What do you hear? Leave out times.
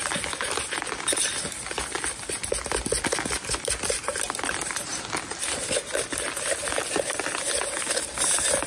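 Wooden spoon stirring pancake batter in a stainless steel pot: irregular soft scraping, clinking and tapping, with some rustling in between.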